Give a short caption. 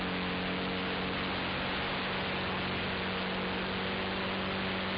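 Engine and propeller of a quarter-scale radio-controlled Piper J3 Cub model in flight, loud through the onboard camera's microphone under a heavy rush of wind noise. The steady drone changes pitch with the throttle.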